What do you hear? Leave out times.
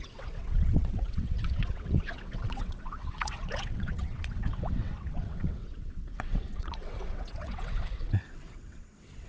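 Water sloshing and splashing around someone wading through a river, with wind rumbling on the microphone.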